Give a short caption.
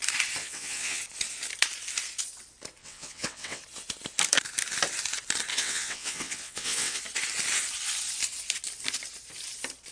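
Paste-coated dry floral foam crushed and crumbled by hand: a crisp, gritty crunching and crackling.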